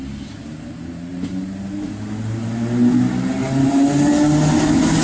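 8100 Class DART electric multiple unit pulling away from the station, its traction motors whining with a pitch that rises as it gathers speed. It grows steadily louder as it comes up to the level crossing.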